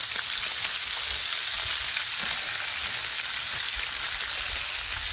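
Bacon strips frying on a Blackstone flat-top griddle: a steady sizzling hiss with a few faint pops.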